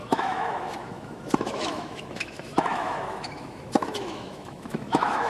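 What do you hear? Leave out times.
Tennis rally.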